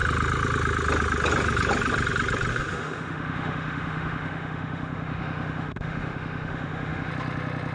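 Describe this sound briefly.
A small narrow-gauge railway locomotive's engine running steadily.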